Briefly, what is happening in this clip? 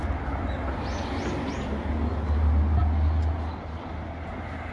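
Street traffic passing close by.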